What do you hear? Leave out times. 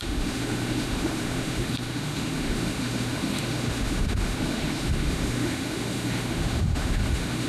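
Steady trickling and pouring of water from a reef aquarium's circulation and filtration.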